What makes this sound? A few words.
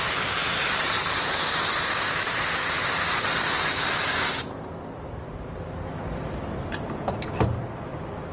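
spray gun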